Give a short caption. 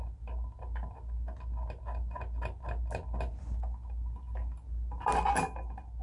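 Small metal parts clicking and clinking as a brass ceiling light canopy and its decorator screws are handled against the metal mounting plate.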